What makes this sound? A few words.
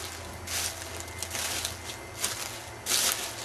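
footsteps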